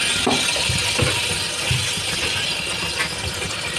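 Steady sizzling hiss from a hot pot of fried onions with raw chicken just added, with a couple of faint clicks about half a second and a second in.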